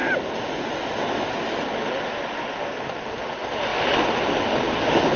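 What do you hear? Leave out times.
Sea waves breaking and washing up a pebble beach.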